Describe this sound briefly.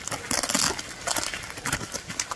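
Nylon tent fabric rustling and crinkling in short, irregular bursts as the flap around a hot tent's stove jack is handled and worked open.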